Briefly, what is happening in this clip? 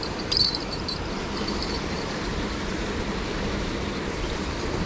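Steady rushing background noise.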